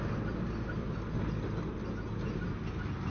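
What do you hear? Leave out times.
Jeepney engine running steadily on the move, heard from inside the vehicle with road noise.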